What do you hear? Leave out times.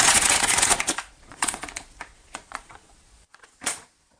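Crinkle-cut sweet potato snack sticks poured from a crinkly plastic packet into a glass bowl, the dry pieces clattering and clicking against the glass over the rustle of the bag.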